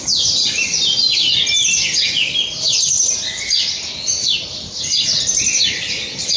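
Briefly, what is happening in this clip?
Morning birdsong.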